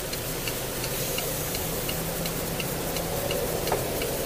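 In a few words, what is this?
turn signal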